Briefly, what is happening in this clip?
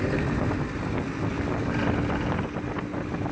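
A JCB 3CX backhoe loader's diesel engine runs under load as the machine carries and tips a front bucket of soil, its pitch rising and falling with the throttle.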